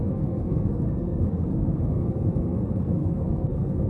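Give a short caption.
Steady cabin noise of an Airbus A321 on approach: engine and airflow rumble heard from a window seat over the wing, with a faint steady tone above it.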